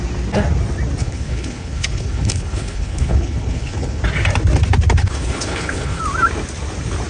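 A ewe being hand-milked into a plastic bucket: about a second of quick, rapid squirts and handling noise midway, with a short bird chirp soon after.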